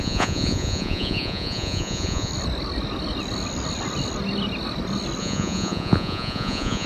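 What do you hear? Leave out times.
Insects chirring in rapid, even pulses.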